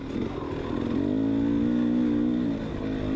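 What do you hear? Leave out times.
Enduro dirt bike engine revving up and easing off over and over as the rider works the throttle.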